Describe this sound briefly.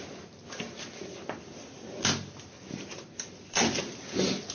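Packaging being handled as a 35 mm self-cut spade drill bit is taken out of its box: soft rustling broken by several sharp clicks and snaps.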